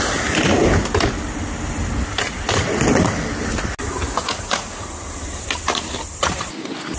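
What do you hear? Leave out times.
Skateboard wheels rolling over concrete, with repeated sharp clacks of the board snapping and landing, over and over.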